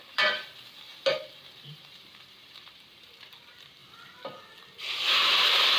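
A metal ladle knocks a few times against an aluminium karahi of browned shredded chicken. About five seconds in, chicken stock is poured into the hot pan, and a sudden loud, steady sizzle starts.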